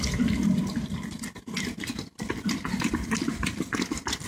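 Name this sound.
footsteps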